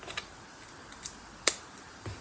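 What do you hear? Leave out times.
Small plastic Lego pieces clicking and tapping as they are handled and pressed together: about a dozen sharp, irregular clicks.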